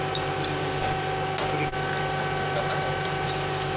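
Steady low electrical hum with a few faint ticks and one sharp click about one and a half seconds in, as a steel pump seal support is handled on a workbench.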